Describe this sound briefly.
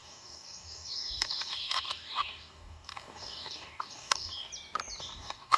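Sharp metallic clicks and clacks of a Winchester Model 1895 lever-action rifle being worked by hand, its lever and bolt opening and closing as cartridges are handled. A songbird sings in repeated high phrases behind.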